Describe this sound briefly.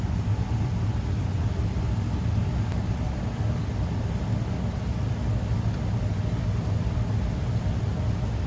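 Steady low rumble of kitchen equipment at a grill station.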